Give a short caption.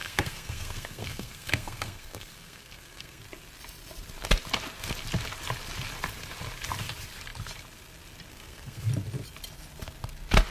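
Wet reformed gym chalk crushed and crumbled by hand into water, sizzling and crackling throughout.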